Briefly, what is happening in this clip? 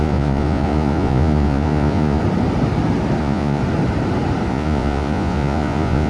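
Ocean surf breaking on a sandy beach: a steady, low rush of waves with no distinct breaks or calls standing out.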